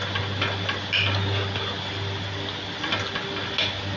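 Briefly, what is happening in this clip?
Onion pakoras frying in hot oil in a metal kadhai, a steady sizzle, with a metal spoon clinking against the pan several times as they are stirred.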